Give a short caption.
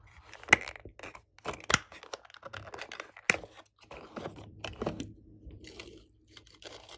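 Hands handling a plastic toy case and small makeup items.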